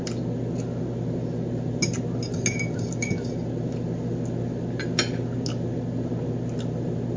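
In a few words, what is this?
cutlery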